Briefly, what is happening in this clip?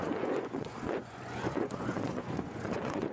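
Wind rushing and buffeting on the microphone while riding a bicycle into a strong headwind, rising and falling unevenly.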